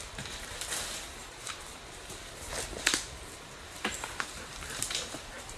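A man's footsteps and a dog's paws on leaf litter and twigs of a forest floor: a scattered run of light cracks and rustles, the sharpest about three seconds in.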